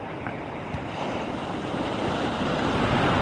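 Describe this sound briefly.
Surf breaking and washing up a sandy beach.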